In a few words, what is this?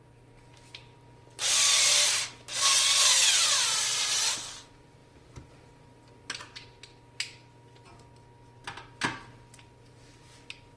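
power screwdriver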